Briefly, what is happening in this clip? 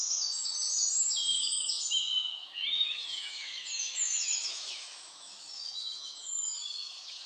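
Many songbirds singing at once, a dense chorus of quick high chirps, trills and whistles.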